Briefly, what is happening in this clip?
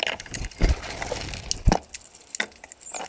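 Great tits landing, hopping and pecking on a plastic feeder tray and clear plastic cups close to the microphone: irregular clusters of clicks, claw scrabbling and wing flutters.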